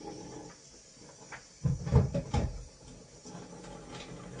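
Kitchen tap running into the sink as a tea towel is dampened, a steady hiss of water, with a cluster of three or four knocks against the sink about two seconds in.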